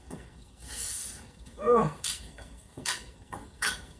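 Wooden clothespins clacking as they are handled and clipped onto skin: several sharp, separate clicks, with a pained "Oh!" about two seconds in.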